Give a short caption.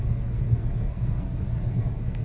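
Steady low rumble of a moving car heard from inside the cabin: engine and road noise while driving.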